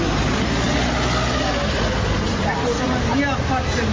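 Street noise: a steady rush of traffic under men talking in a group.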